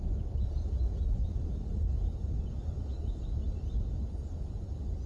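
Wind rumbling on the microphone, with faint, scattered bird chirps in the background.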